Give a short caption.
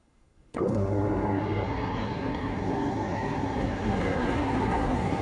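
Pillar drill running steadily with a low motor hum, its bit drilling through a thin copper strap soldered to a copper pipe.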